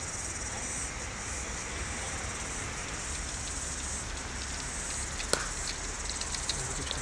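Outdoor ambience of a steady high insect buzz over a low rumble. About five and a half seconds in, a single sharp crack of a cricket bat striking a ball in the nets, followed by a few faint ticks.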